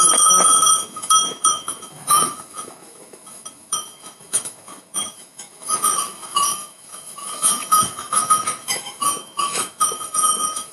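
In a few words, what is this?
bell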